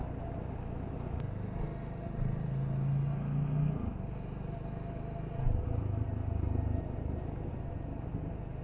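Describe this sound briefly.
TVS Apache 200 4V's single-cylinder engine running on the move, a steady low rumble that swells briefly a few times.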